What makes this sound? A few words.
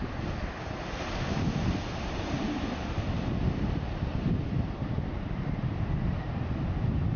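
ocean waves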